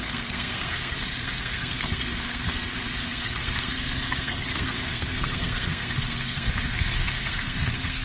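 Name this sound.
pouring water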